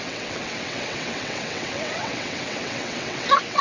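A fast-flowing river rushing steadily. Short voice calls come over it, loudest just before the end.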